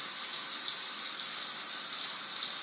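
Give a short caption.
Kitchen tap running steadily into a stainless-steel sink, with small irregular splashes as a cat scoops water from the stream with its paw.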